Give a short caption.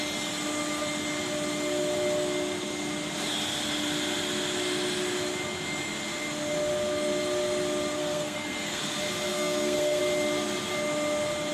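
Four-spindle CNC router's air-cooled spindle cutting a wood panel: a steady, loud machine whine of several tones.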